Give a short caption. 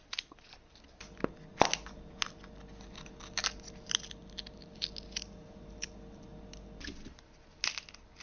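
Fresh green peas being shelled by hand: pods split open and peas drop into a plastic zipper bag, heard as scattered sharp clicks and crackles.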